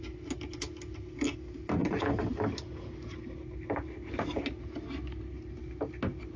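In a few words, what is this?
mount parts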